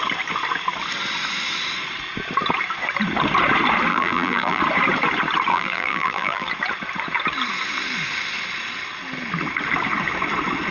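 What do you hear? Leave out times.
Scuba regulator breathing heard underwater.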